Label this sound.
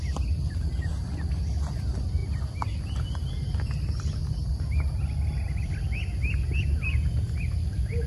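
duckling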